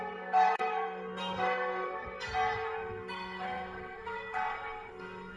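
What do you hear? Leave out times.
Church bells pealing.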